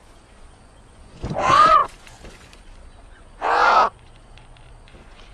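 Two short animal calls, each about half a second long and some two seconds apart, the pitch rising and then falling within each call.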